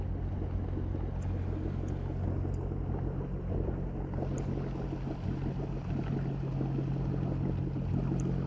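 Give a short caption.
Boat engine idling, a steady low drone that holds one pitch throughout, with a few light clicks now and then.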